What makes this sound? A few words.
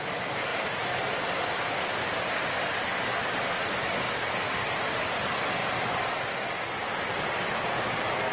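model train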